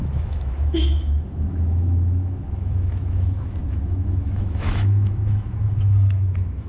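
Low, uneven rumble of wind buffeting the microphone while walking outdoors, with a single short knock about five seconds in.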